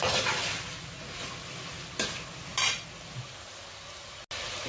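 Metal ladle stirring and scraping chicken pieces in an aluminium pot, with a few sharp clinks against the pot, the loudest near three seconds in, over a steady sizzle of the chicken sautéing.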